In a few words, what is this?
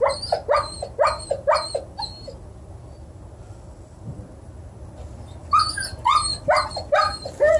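dog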